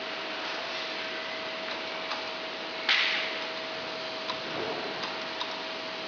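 Hot foil stamping machine running with a steady hum and a constant whine, with a short burst of hiss about two and a half seconds in. A few light knocks as the plastic crate is handled.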